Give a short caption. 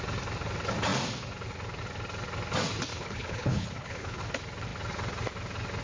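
Pick-up truck engine idling steadily, with a few sharp thuds as oil palm fruit bunches are thrown into its cargo bed.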